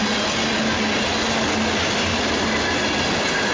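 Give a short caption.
Freight train cars (tank cars and boxcars) rolling past: a steady, loud rumble and clatter of steel wheels on the rails.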